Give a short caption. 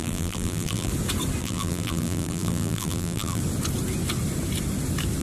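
Wind buffeting the microphone as a steady, loud low rumble, with scattered sharp crackles from a wood fire.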